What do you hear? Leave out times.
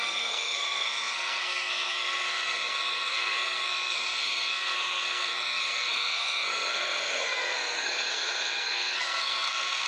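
Electric rotary polisher with a blue foam finishing pad spinning on a car's painted hood during the final polishing step: a steady motor whine.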